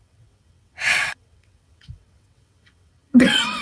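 A short breath pushed out through the mouth, like a sigh, about a second in; then a woman's voice begins with a laugh near the end.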